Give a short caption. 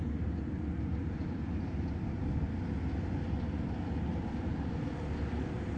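Heavy diesel construction machinery engines running steadily under load, as dump trucks and earthmoving machines work rock and dirt.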